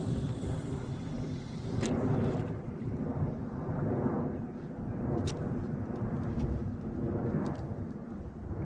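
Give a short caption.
A steady low rumble with a few light knocks and clicks.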